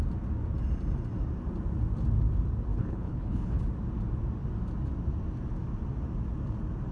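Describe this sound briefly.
Low engine and tyre rumble of a car heard from inside its cabin.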